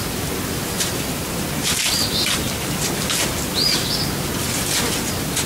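A bird chirping a few short high notes, about three in all, against scattered light scuffs and rustles; the loudest scuffle comes about one and a half seconds in.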